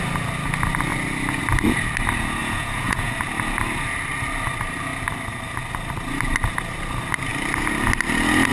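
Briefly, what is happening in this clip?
Beta 250RR enduro motorcycle engine running under way on a bumpy dirt track, its revs rising and falling several times, with frequent sharp clicks and knocks.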